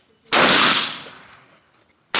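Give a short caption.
Black Aces shotgun firing slugs.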